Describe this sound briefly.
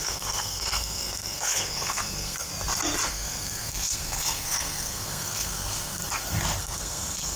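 A metal fork rubbing and scraping as butter is spread over gözleme frying in a nonstick pan.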